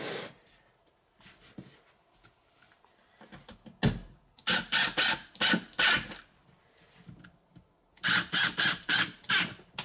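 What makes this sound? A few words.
impact driver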